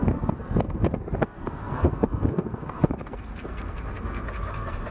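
Wind and road noise inside a moving car on a highway, with a dog panting.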